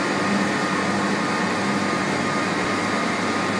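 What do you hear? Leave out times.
MAHO MH 700 C CNC milling machine running: a steady mechanical hum and hiss with a few constant whining tones that do not change.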